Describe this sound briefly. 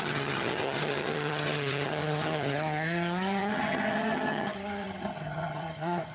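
Rally cars driven hard on a special stage, engines revving high and dropping again at each gear change, one car after another passing.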